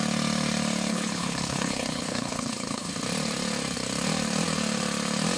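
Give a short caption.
Saito FA-72 four-stroke model-airplane glow engine running with its propeller, first at low speed.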